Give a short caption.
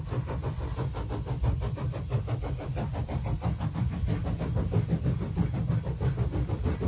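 Small engine of a ride-on miniature railway locomotive running with a rapid, even chugging and some hiss.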